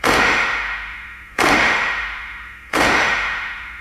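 Three sharp trailer impact hits, evenly spaced a little over a second apart, each dying away in a long echoing tail.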